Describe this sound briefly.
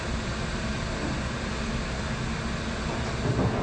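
Commercial rack-conveyor dishwasher and dish-room machinery running with a steady hum and rush, broken by three short clatters.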